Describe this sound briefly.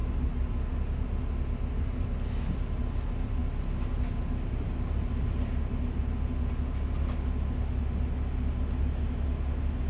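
Steady low drone of a LiAZ city bus's engine running, heard inside the passenger cabin, with a few faint clicks.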